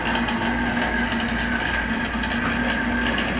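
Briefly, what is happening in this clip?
HO scale brass model 4-6-6-4 Challenger steam locomotive running along the track. Its can motor and gear drive give a steady whine, with light ticking from the running gear and wheels on the rail.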